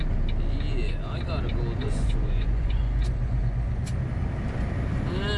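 Semi truck's diesel engine running steadily under way, heard from inside the cab as a continuous low rumble, with a few short clicks.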